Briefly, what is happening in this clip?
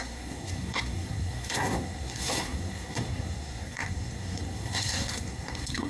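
A metal spoon mixing a flour-and-egg coating on a ceramic plate.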